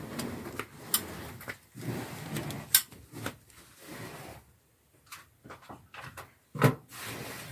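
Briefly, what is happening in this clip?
Irregular rustling and scraping with a few sharp knocks.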